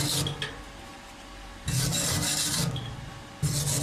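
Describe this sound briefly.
Wire brush scrubbing the welds on a thin steel square-tube piece, in five bursts of rapid scratchy strokes.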